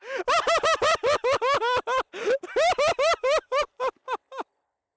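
A man laughing loudly and heartily, a quick run of "ha-ha" bursts about five a second, tailing off after about four and a half seconds.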